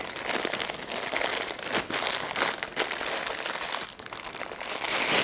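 Thin clear plastic bags crinkling and rustling in an irregular run of crackles as hands unwrap power cables, loudest near the end.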